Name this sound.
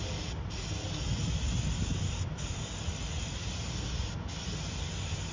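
spray gun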